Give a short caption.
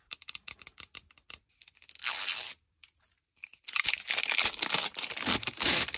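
Light plastic clicks and taps as small doll pieces are handled and a cape is fitted onto a small plastic doll.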